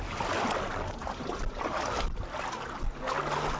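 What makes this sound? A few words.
water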